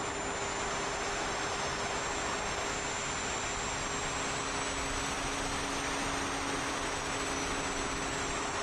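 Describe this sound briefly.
Parkzone F4F Wildcat RC plane in flight, heard from a camera taped to its airframe: the electric motor and propeller give a steady hum with a thin high whine, under a thick rush of air, swelling and easing a couple of times as the plane manoeuvres.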